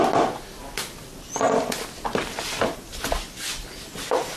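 Hands kneading and squeezing cornmeal dough in a bowl, giving irregular soft slaps and squelches about one or two a second. The first, right at the start, is the loudest.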